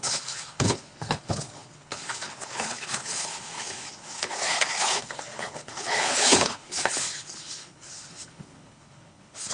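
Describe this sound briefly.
Paper and cardboard rustling and scraping as a shipping box is unpacked by hand, with a black paper folder and printed cards being handled and slid out. The sound is faint and irregular.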